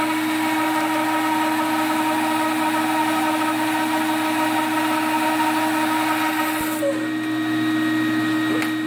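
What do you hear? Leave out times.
Rikon bandsaw running steadily while resawing a timber held in a sawmill sled, the motor hum under the hiss of the blade cutting wood.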